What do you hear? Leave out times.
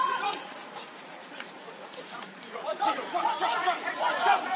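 Indistinct voices chattering and calling out.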